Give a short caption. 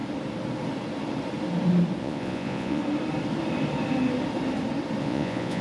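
A GO Transit commuter train in motion, heard from inside the passenger coach.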